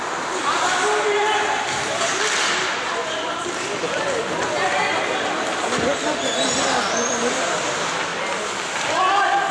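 Indistinct shouting voices echoing around an indoor ice hockey rink during play, with one sharp knock about five and a half seconds in.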